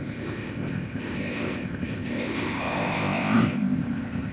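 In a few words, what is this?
ATV engine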